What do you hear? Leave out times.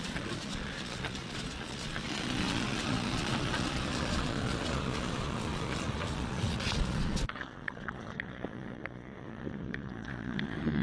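Ocean surf and wind on an action camera's microphone, a steady rush with scattered knocks.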